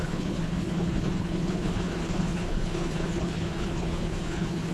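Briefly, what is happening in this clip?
Steady hum and noise of a vehicle driving slowly through water over a flooded road.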